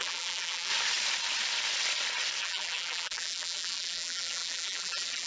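Veal steak pieces searing in hot oil in a cast-iron Dutch oven: a steady sizzle.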